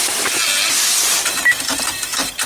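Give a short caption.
A GM six-disc in-dash CD changer ejecting its discs one after another: a small motor whirs and the mechanism clicks as each disc is fed out of the slot, several times over.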